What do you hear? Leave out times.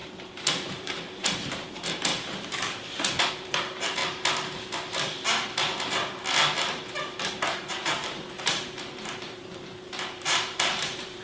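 Hands kneading, pressing and slapping a large heap of soft white dough, heard as a dense, irregular run of sharp slaps and squelches over a steady hum.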